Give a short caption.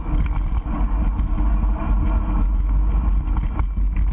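Wind buffeting an action camera's microphone as a mountain bike rides along a rough road and dirt track, with the bike rattling and knocking over bumps.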